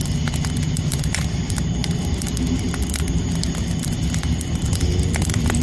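Wood fire crackling in a mesh-screened fire pit, with frequent irregular sharp pops over a steady low hum.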